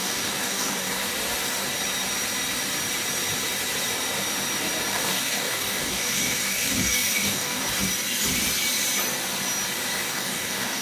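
Vacuum cleaner running with a steady whine, then switched off near the end, its pitch falling as the motor winds down.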